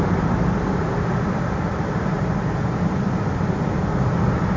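Steady low droning rumble, heaviest in the bass and unchanging throughout, with no clear beat or separate events. The recordist takes it for a strange sound coming with the fog.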